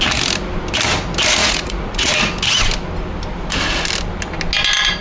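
Hand ratchet clicking in about six short spells with pauses between, backing out an E-Torx bolt on a transmission case.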